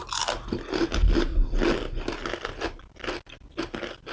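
Two people biting and chewing light, airy puffed rice-flour crackers, a run of crisp, irregular crunches close to the microphone.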